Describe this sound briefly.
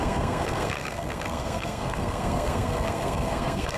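Wind rushing over a bicycle-mounted action camera's microphone at road-bike speed, mixed with tyre noise on wet asphalt.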